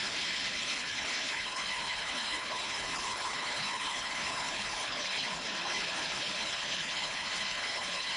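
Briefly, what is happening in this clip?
Sawmill saw running and cutting through a keruing log.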